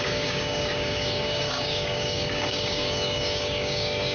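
Milk tea trickling from a steel saucepan through a tea strainer into a glass as the pour ends, then a couple of light clinks of the pan and strainer. A steady hum runs underneath, with birds chirping faintly.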